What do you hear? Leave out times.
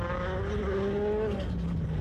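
2017 Ford Fiesta WRC rally car's turbocharged four-cylinder engine at full throttle on gravel. The engine note climbs through the gears as the car approaches, holds steady at high revs.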